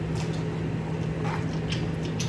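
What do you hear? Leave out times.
Cup noodles being eaten with a fork close to the microphone: scattered chewing and mouth sounds and light clicks, over a steady low hum.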